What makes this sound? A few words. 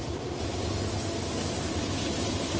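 freight train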